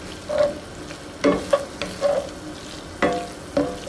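A plastic masher-style utensil stirring and chopping ground beef and vegetables in a cast-iron skillet, knocking against the pan about seven times at an uneven pace, each clunk with a short ring, over a steady low sizzle from the filling cooking.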